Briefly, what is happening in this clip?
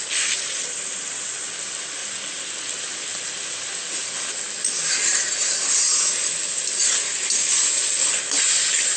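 Sliced boiled onion and ginger-garlic paste sizzling in oil in a kadhai. A spatula scrapes and stirs in bouts, with a few sharp knocks against the pan.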